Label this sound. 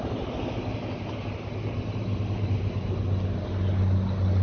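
engine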